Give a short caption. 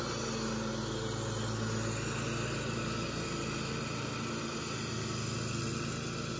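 Scag Tiger Cat II zero-turn mower running steadily while mowing grass.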